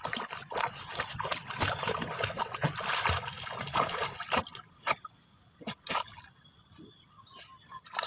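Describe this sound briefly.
Dogs splashing and moving through shallow, weedy pond water, in irregular bursts with short quiet gaps.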